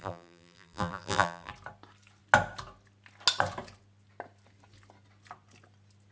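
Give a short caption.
Raw mutton chunks being pushed off a plate with a wooden spatula and dropping into water in a stainless steel pot. The spatula scrapes and knocks against the plate and pot rim in irregular clusters of short clunks.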